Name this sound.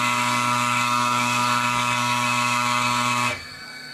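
electric shaver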